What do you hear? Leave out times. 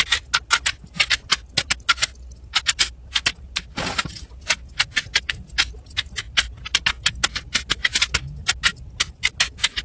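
Plastic Ravensburger puzzle-ball pieces dropped one by one into plastic puzzle-sorter trays: rapid, irregular light clicks and taps.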